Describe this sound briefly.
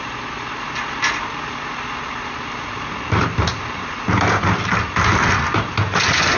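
Intermittent knocks and clattering.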